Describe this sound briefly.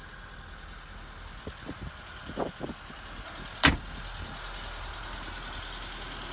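Nissan Skyline's engine idling as a steady low rumble.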